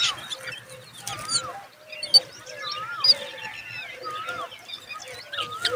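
Birds calling: a short rising-and-falling whistled note repeated about once a second, over many quick high chirps.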